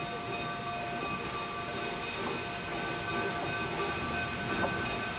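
Narrow-gauge steam locomotive approaching slowly: a steady hiss with several steady high-pitched ringing tones, growing gradually louder as it comes closer, with a single click about four and a half seconds in.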